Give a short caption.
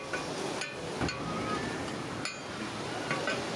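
Cubes of steak sizzling on a hot flat-top griddle, with two metal spatulas clacking and scraping against the steel plate as they turn and chop the meat, in irregular sharp knocks.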